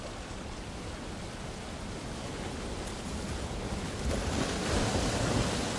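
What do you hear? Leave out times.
Ocean surf: a steady wash of waves.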